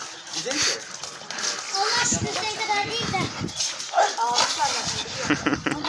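Young people's voices talking, with sounds from a pit bull as it plays with and grips a ball.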